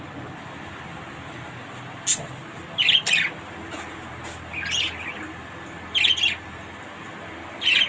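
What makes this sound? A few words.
budgerigar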